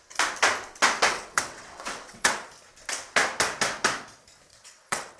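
Paintball fire: a rapid, irregular string of sharp pops, with a last single pop near the end, echoing inside a small wooden building.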